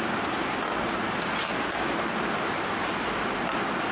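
Scattered light clicks and taps of a hand handling a cardboard box and its moulded packaging insert, over a steady background hiss.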